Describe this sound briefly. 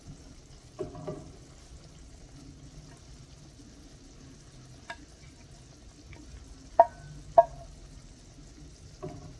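Utensils clinking against a pan as pork chops are moved into it: a few sharp clinks.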